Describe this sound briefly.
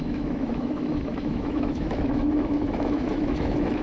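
Mountain bike being ridden along a dirt forest trail.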